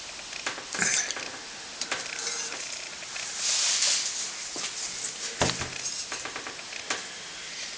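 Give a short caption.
Brass parts of an Optimus 415 paraffin blowtorch being handled during reassembly: scattered clicks and light metal clinks.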